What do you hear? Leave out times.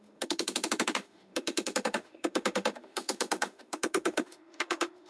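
Hammer driving nails into timber trim boards on a wooden dog house gable.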